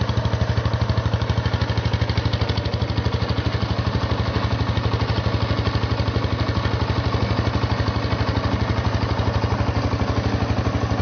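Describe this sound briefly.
Changchai single-cylinder diesel engine of a two-wheel walking tractor running steadily under load while its rotary tiller works the soil, with an even chugging.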